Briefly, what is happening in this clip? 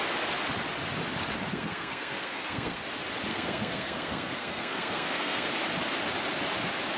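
Small waves breaking and washing over a coral-rock shore, with wind noise on the microphone.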